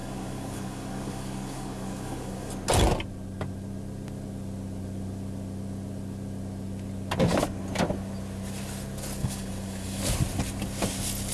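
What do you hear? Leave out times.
A car engine idling steadily, with several sharp knocks or thumps over it.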